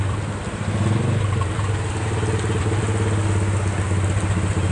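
Motorcycle engine running steadily with an even, rapid pulse that dips briefly about a second in.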